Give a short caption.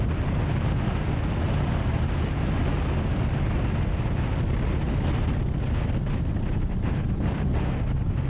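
Motorcycle engine running steadily at road speed under heavy wind noise on the microphone.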